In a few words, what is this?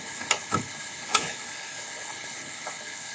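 clamp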